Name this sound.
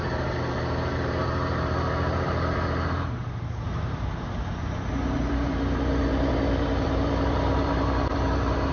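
truck engine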